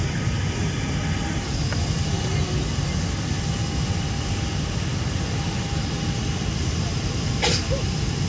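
Cabin noise inside a Boeing 747 descending on approach: a steady low rumble of the four jet engines and airflow with faint steady whine tones above it. A single sharp click comes about seven seconds in.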